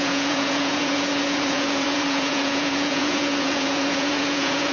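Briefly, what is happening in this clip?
CDMP2012A CNC plate drilling machine running with a steady, even hum and a constant tone, holding its spindle above the plate without cutting.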